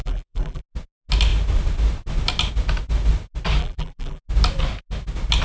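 Scattered computer keyboard and mouse clicks over a low background rumble that cuts out to dead silence several times.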